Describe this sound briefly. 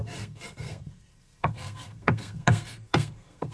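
Chalk writing on a chalkboard.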